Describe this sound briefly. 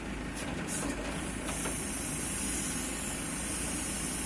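JCB 3DX backhoe loader's diesel engine running steadily while digging, with a high hiss that comes and goes. A few sharp knocks sound through it.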